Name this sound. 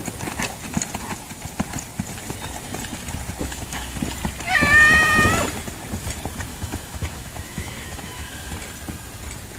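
horse hooves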